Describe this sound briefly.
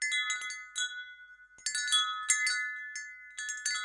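Wind chimes ringing.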